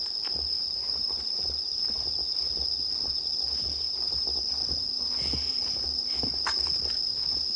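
A steady, high-pitched chorus of night insects trilling without pause in one continuous tone, with a single sharp click late on.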